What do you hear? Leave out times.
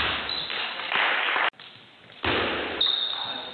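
Table tennis rally: the celluloid ball clicking sharply off paddles and table at irregular intervals, each hit echoing in a large hall.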